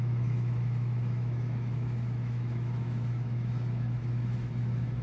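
Steady low-pitched hum with a hiss over it, unchanging throughout.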